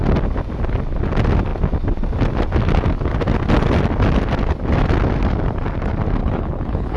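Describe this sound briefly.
BMW K1200R Sport motorcycle's inline-four engine running at road speed, buried under loud, continuous wind buffeting on the microphone.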